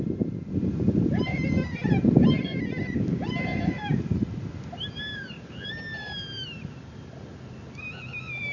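Predator call used for coyote hunting, sounding high, whining animal distress cries. Short repeated notes come first, then longer wails that rise and fall, over a low rumbling noise that fades after the first few seconds.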